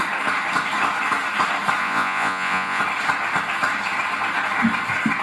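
Audience applause: many hands clapping at a steady level, stopping near the end.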